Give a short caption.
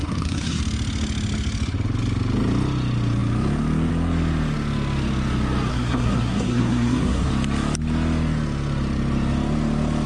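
CFMOTO ATV engine running under load on a climbing dirt track, its revs rising and falling with the throttle.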